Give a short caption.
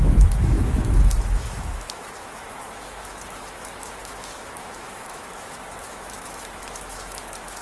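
Heavy rain falling steadily.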